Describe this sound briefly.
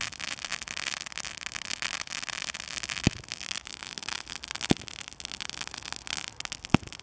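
Standard Fireworks Glitter Glory and Golden Glory ground mines going off.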